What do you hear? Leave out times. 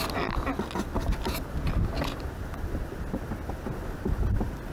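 Outdoor wind rumbling on the microphone, with scattered light clicks and knocks from a brush and the wooden pochade box being handled while paint is mixed.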